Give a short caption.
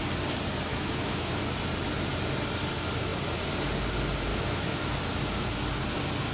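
Water pouring steadily from a waterfall basin faucet's open spout over a constant machine hum from the test rig.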